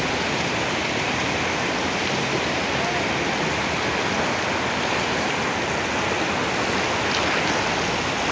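Steady rushing noise of rain and surf on a sandy beach.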